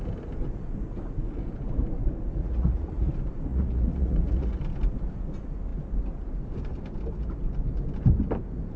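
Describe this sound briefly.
Low, rolling rumble of distant thunder over small ocean waves lapping against a yacht's hull, heard from inside the cabin.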